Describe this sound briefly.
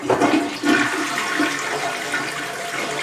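Toilet flushing.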